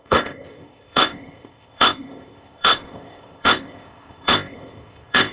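Hand hammer striking a red-hot steel bar on the flat face of an anvil: eight evenly paced blows, a little more than one a second, each with a short metallic ring. The steel is being worked flat.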